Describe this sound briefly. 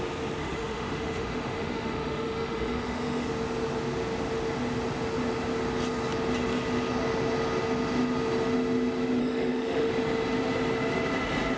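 Czech Railways (ČD) electric locomotive and its coaches arriving slowly at an underground platform, growing louder as it nears.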